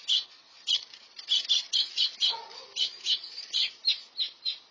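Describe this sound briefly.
House finches chirping.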